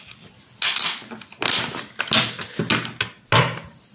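A deck of oracle cards being picked up and handled on a wooden tabletop: a few short rustles and knocks, roughly one a second.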